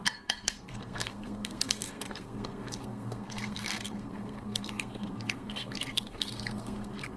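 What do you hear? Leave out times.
Close-up eating sounds: boiled huozhuzi (developing eggs) being cracked and peeled by hand, with biting and chewing, a scatter of sharp shell clicks and crunches over a steady low hum.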